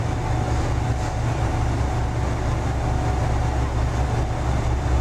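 JR Shikoku 2000 series diesel railcars idling at a standstill: a steady, low engine throb with a faint steady whine above it.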